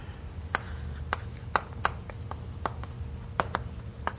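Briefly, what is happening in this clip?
Chalk tapping and scraping on a chalkboard as a word is written out: a string of sharp, irregular taps with short scrapes between them.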